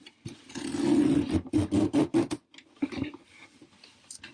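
A cardboard shipping box being opened by hand. There is a loud stretch of scraping and tearing from about half a second to two and a half seconds in, then lighter rustles and taps as the flaps are pulled open.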